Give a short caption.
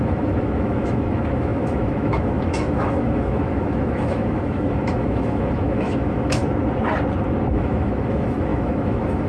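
Beef and marinade cooking in a skillet over a gas burner, the liquid boiling off with a steady bubbling hiss. A few sharp clicks of a spatula against the pan break through it.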